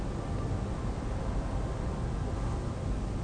Berlin: Vermessungspunkt Friedel- / Pflügerstraße - Klangvermessung Kreuzkölln ::: 17.04.2013 ::: 02:21
Berlin, Germany, April 2013